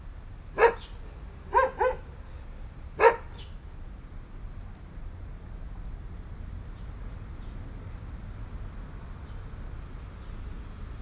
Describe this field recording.
Dog sounds, Traffic sound, sound of the birds, The plane flew through